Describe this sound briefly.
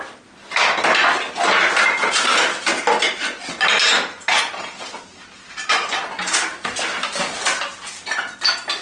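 Dishes, pots and other kitchenware clinking and clattering as they are handled, a long irregular run of knocks and short ringing clanks.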